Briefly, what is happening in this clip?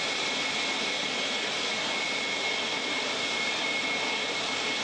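Dassault Mirage jet fighter's SNECMA Atar turbojet running at taxi power.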